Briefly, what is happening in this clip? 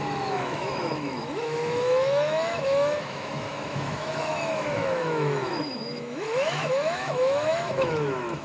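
Volvo FMX truck heard from inside the cab. Its engine note falls and wavers as it slows.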